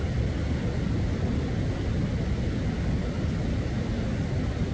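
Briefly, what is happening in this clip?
Muddy floodwater rushing down a washed-out gully in a loud, steady, rumbling torrent.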